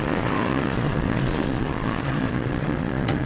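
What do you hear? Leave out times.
Motor vehicle engine heard from inside the cabin while driving.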